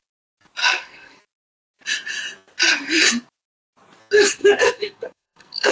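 A woman crying heard over a video call: breathy gasps and exhalations, then a burst of short, sharp sobs about four seconds in.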